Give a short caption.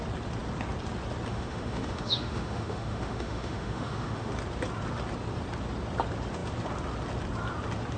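Bird ambience.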